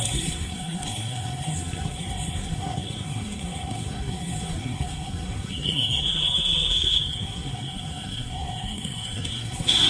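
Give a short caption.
Level-crossing warning alarm sounding one steady tone over the low rumble of idling motorcycles.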